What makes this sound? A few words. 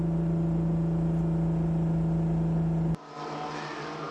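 race car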